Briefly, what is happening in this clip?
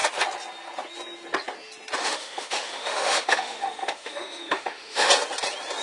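Aluminium boat hull grinding and crunching over beach gravel and stones as it is driven up the shore, in irregular surges.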